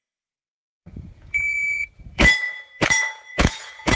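A shot timer gives one short steady beep, then a 9mm AR short-barreled rifle fires four quick shots about half a second apart. Hit steel target plates ring on after the shots.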